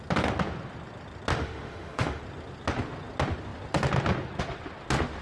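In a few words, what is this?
fireworks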